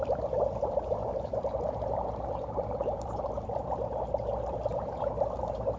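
A brick of dry ice bubbling steadily in a steel bowl of water, with dense, irregular gurgling and popping as the gas escapes through the water.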